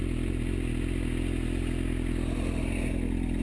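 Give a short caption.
Suzuki GSX-R1000 inline-four engine running at low revs on a rough gravel track, its pitch rising and falling with the throttle.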